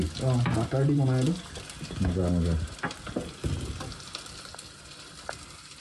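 Onions sizzling in hot mustard oil in a kadai, stirred with a spatula that clicks and scrapes against the pan now and then.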